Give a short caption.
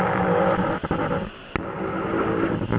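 Seaplane's turboprop engine and propeller running, heard from inside the cabin.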